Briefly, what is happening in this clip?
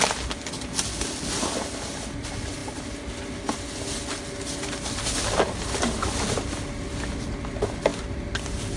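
Rustling, crinkling and scattered knocks as someone climbs into a dumpster full of clear plastic bags and handles them.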